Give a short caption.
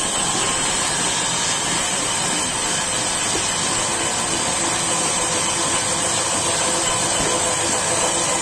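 Large belt-driven band sawmill running steadily, its blade cutting lengthwise through a log, with a high hiss over the machine's drone.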